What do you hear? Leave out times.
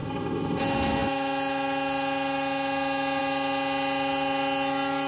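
Diesel locomotive's multi-note chime horn: a short toot over train running noise.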